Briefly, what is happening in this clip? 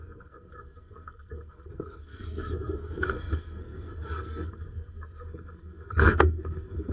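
A Laser sailing dinghy under way: irregular knocks and scrapes from the hull and fittings over a continuous low rumble and wash of noise.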